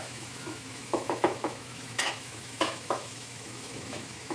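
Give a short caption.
Chopped onions, garlic and green chillies sizzling in hot oil in a wok, with a steady hiss, as they are sautéed. A metal spatula scrapes and clinks against the pan at irregular intervals.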